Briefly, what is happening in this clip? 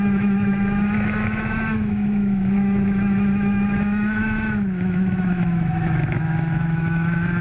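Racing kart engine at full throttle. Its pitch climbs steadily along each straight and drops sharply each time the driver brakes and lifts off, several times over.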